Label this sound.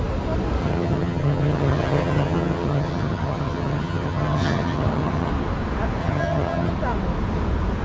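siren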